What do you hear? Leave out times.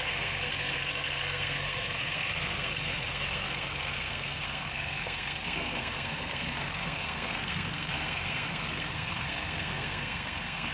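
A steady machine hum, like a motor or engine running, unchanging throughout.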